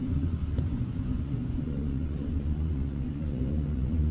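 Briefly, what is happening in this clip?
Distant twin-engine jet airliner cruising overhead at altitude.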